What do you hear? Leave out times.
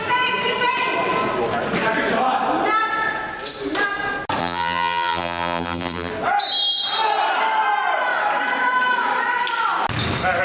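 Basketball bouncing on a hardwood gym floor during play, with indistinct players' voices in a large, echoing hall.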